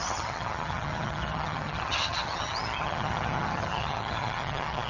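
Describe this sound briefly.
Stream-side ambience: a steady wash of running water under a low rumble, with songbirds chirping now and then.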